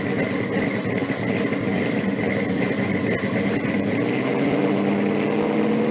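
A car engine running loudly and steadily.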